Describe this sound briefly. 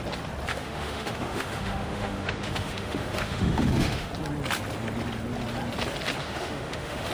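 Choppy lagoon water slapping and splashing against moored gondolas and the stone quay, with wind buffeting the microphone.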